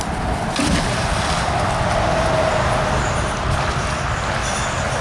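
A heavy fishing magnet splashing into the creek about half a second in, then a steady low rumble and hiss.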